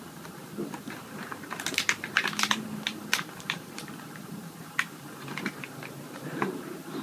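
A scatter of small sharp clicks and taps from border collie puppies at play, densest from about two to three and a half seconds in, then a few single clicks.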